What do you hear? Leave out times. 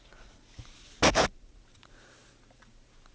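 Someone climbing through a cramped attic among wooden roof trusses: low bumps and rustling of body and clothing against the framing.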